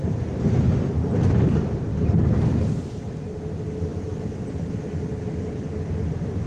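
Interior noise of a moving MAZ-105 articulated city bus: a steady engine and road drone with a constant hum above it, and a short run of louder knocks and clatter about a half to two and a half seconds in.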